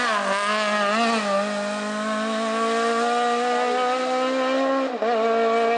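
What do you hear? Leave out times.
Rally car engine at high revs under hard acceleration, its pitch climbing steadily.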